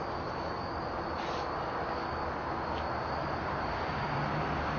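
Insects singing one steady high note over a steady low hum and outdoor background noise, with a brief scrape about one and a half seconds in.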